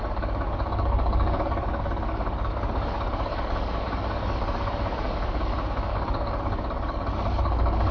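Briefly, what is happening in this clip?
2015 Mack MP7 inline-six diesel truck engine idling steadily.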